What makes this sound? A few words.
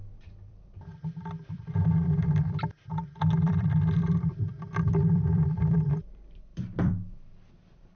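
electric screwdriver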